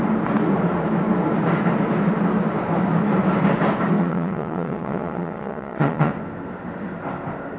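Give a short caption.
Keio electric commuter train running at speed.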